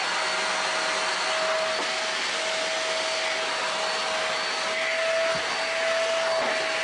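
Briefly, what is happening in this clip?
Fantom Pratik XL upright stick vacuum cleaner switched on for a first test.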